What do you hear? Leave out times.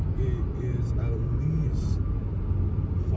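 Steady road and engine rumble inside a moving car's cabin at highway speed, with a person's voice talking over it.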